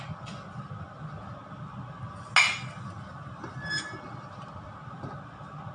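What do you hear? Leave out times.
Stainless steel pan lid clanking with a short metallic ring as it is lifted off a small frying pan and set down, with lighter clinks of metal and utensil against the pan before and after, over steady low background noise.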